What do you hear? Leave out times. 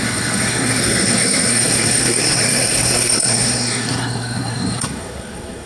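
Benchtop drill press switched on, its motor running with a steady hum while a twist bit bores into a wooden block.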